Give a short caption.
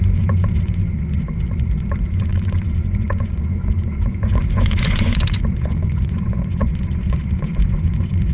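Corvette's LT4 small-block V8 running at low revs as the car rolls slowly, a steady low rumble that grows slightly louder.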